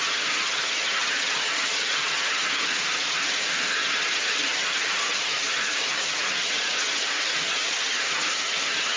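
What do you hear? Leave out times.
A shower running: water spraying down steadily onto a tiled shower stall, an even hiss with a few light ticks of drops.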